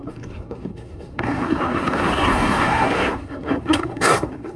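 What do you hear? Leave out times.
Roof tiles scraping as they are slid into place over steel roof battens.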